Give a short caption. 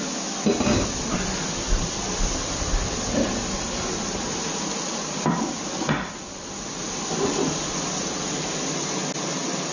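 Beef burger patties frying in a pan, a steady sizzling hiss, with scattered sharp knocks and clatters of plates, utensils and a knife on a wooden chopping board.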